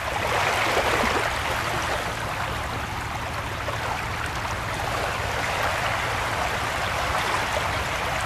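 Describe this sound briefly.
Small waves lapping and washing onto a pebble beach, a steady hiss.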